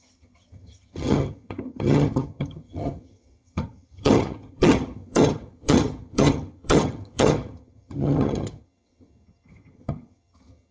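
A rubber mallet hammering on the end of an old AMT drill press spindle: a run of thuds, about two a second, the hardest in the middle, trying to drive out a quill that is seized and does not budge.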